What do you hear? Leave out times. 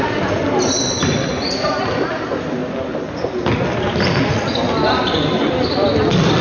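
Indoor football match on a sports-hall floor: the ball being kicked and bouncing in short sharp knocks, with players' shouts and calls over it, all echoing in the large hall.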